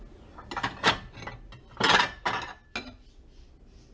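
Ceramic plates clinking and scraping as a small plate is pulled off a stack in a kitchen cupboard: a few sharp knocks, then one louder clatter about two seconds in.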